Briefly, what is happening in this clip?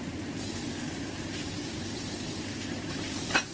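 Whitebait patty batter frying in oil in a nonstick pan: a steady sizzle over a low hum.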